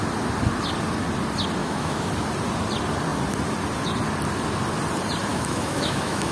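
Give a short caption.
Small bird chirping.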